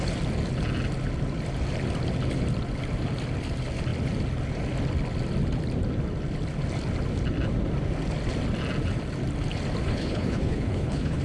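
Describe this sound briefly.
Water rushing and splashing along the hull of a Mumm 36 racing sailboat heeled under sail, with wind buffeting the microphone.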